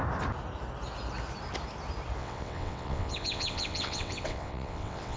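A small bird sings a quick run of about seven high, falling chirps around the middle, over faint outdoor background noise. A loud rushing noise at the start cuts off abruptly under half a second in.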